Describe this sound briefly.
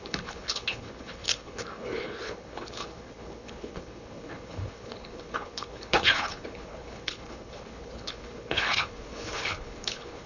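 Close-miked eating sounds of beef-bone kaldereta with rice: chewing, lip smacks and sucking meat off the bone, as scattered short wet clicks and smacks.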